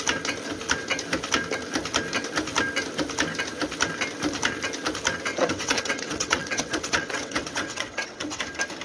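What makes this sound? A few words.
machine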